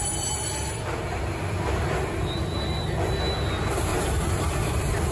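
Steady rumble and wheel noise of a Beijing Subway Line 1 train in the station, heard from inside a stopped car with its doors open.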